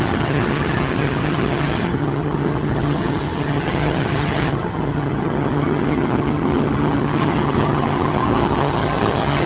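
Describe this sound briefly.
Heavy diesel trucks and motorcycles passing close on a highway: engines running and tyres on the road in a steady traffic noise.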